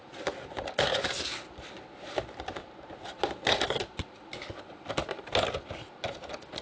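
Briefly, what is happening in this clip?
Unboxing a Funko Pop vinyl figure: cardboard box and clear plastic packaging handled.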